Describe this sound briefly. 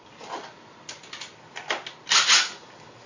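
Short bursts from a cordless power tool and sharp clicks of tools on the aluminium case of a Honda K20Z1 manual transmission as a detent spring bolt is backed out. The sounds come in irregular bursts.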